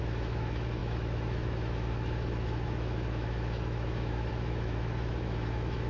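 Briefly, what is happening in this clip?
Massey Ferguson 178 tractor's diesel engine running steadily while driving a New Holland 317 hay baler.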